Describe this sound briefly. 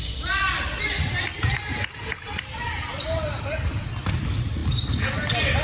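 Basketball bouncing on a hardwood gym floor during a game, with players and spectators calling out throughout. Everything echoes in the large hall.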